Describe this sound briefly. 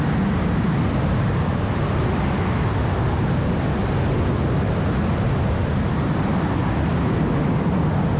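Freefall wind rushing over a skydiver's helmet-camera microphone.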